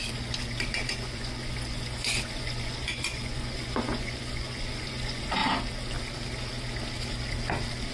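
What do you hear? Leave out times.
Small knife cutting garlic cloves inside a volcanic-stone molcajete.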